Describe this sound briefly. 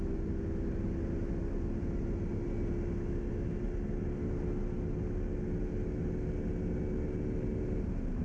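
Porsche 918 Spyder's 4.6-litre V8 hybrid drivetrain at full throttle, heard from inside the cabin.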